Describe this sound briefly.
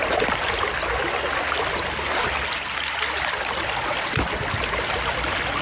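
Water rushing steadily through a breach cut in a beaver dam as the pooled canal drains.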